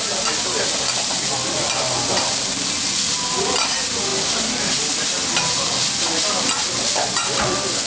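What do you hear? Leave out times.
Shredded cabbage sizzling on a hot steel teppan griddle while metal spatulas mix and scrape through it: a steady frying hiss with frequent short clicks of metal on the griddle.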